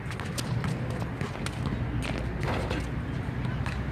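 Running footsteps and sneaker scuffs on an outdoor hard basketball court during one-on-one play, with irregular sharp knocks of the basketball; the loudest knock comes near the end.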